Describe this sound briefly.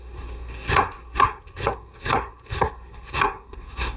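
Chef's knife cutting an onion and green onion on a wooden cutting board: a run of sharp knife strikes on the board.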